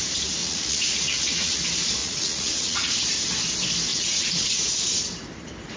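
Kitchen tap running steadily, then shut off near the end.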